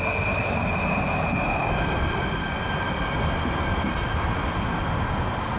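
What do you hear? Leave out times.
NS Sprinter electric multiple unit running past on a curve. Its wheels squeal in a steady high-pitched whine, with a rapid run of clicks from the wheels over the rails.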